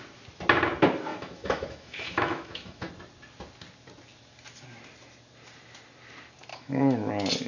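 Knocks and clattering rattles against an electric range as it is handled from behind, several in quick succession in the first few seconds, then only scattered light taps.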